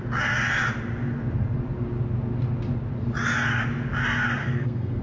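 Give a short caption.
Handling noise from the ring light and its light stand mount.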